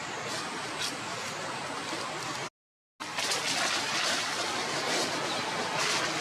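Steady outdoor background noise, cut off by a short dropout about two and a half seconds in, then a louder run of sharp crackles and rustles of dry leaf litter.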